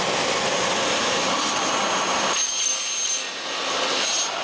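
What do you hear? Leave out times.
16-inch automatic miter saw's circular blade cutting an aluminium extrusion, a loud continuous sawing noise.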